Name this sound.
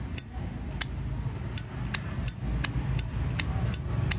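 lighter lid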